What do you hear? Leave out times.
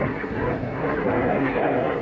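Jet noise from Blue Impulse Kawasaki T-4 jet trainers flying past at a distance.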